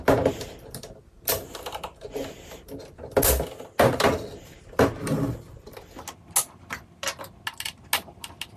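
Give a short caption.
Irregular clusters of small plastic clicks and snaps as the clipped plastic frame around a 30-inch Apple Cinema Display's LCD panel is worked loose by hand.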